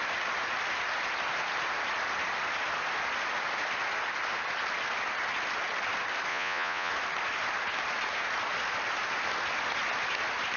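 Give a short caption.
Studio audience applauding steadily, many people clapping at once.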